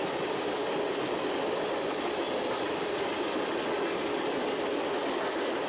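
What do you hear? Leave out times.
Freight train cars, mostly tank cars and covered hoppers, rolling past, their wheels clacking steadily over the rail.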